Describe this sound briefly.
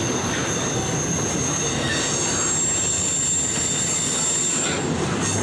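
Double-stack container freight train rolling past: steady rumble of steel wheels on rail with repeated clicks at the rail joints.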